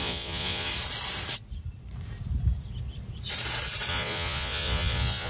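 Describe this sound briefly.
Aerosol brake cleaner hissing out of its spray can in three bursts, used to clean out a brake drum: two short ones.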